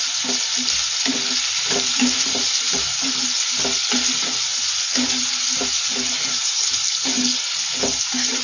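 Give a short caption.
Sliced onion, carrot and tomato sizzling in hot oil in a non-stick kadhai, with a spatula stirring and scraping through them and knocking against the pan many times.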